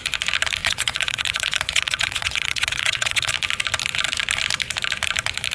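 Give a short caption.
Continuous fast typing on a Bear65 v2 Alice-layout custom mechanical keyboard with Purple Cow switches on a polycarbonate plate and GMK keycaps, its PCB cuts taped over. The keystrokes have a hollow sound.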